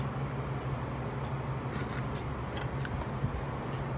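Eating sounds: scattered faint clicks and ticks of a fork and spoon working food on a plate and aluminium foil, over a steady low hum.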